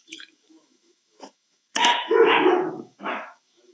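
A dog barks twice, a longer bark about one and a half seconds in and a short one just after, over soft mouse clicks.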